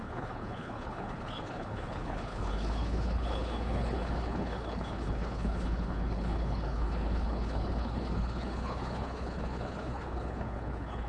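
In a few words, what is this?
truck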